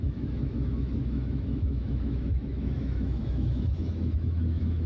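A car driving at speed on a rain-wet road: a steady low rumble of engine and tyres with an even hiss of spray over it.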